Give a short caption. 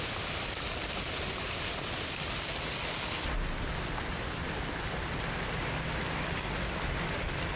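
Steady dense hiss of fine crackling noise.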